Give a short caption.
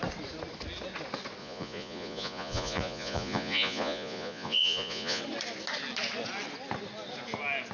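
Basketball bouncing on an outdoor court amid steady background voices and chatter, with scattered impacts throughout.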